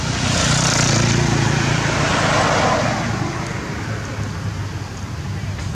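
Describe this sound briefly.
Road traffic passing, with vehicles swelling and fading several times over a steady low hum.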